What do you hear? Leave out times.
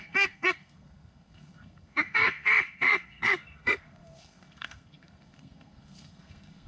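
Mallard duck call blown in three runs of loud, evenly spaced quacks.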